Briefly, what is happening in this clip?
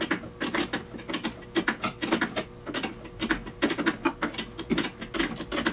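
Irregular small metallic clicks, taps and scrapes of hands and tools working a brake line fitting into a brake master cylinder.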